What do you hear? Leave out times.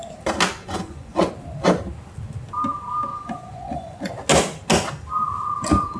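Hard plastic clicks, taps and knocks as a 3D-printed ABS scooter fairing is pushed and snapped into place on the scooter's body clips.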